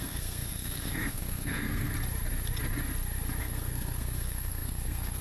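Steady low rumble of air buffeting a moving camera's microphone, with soft, irregular scraping of skis sliding slowly over snow.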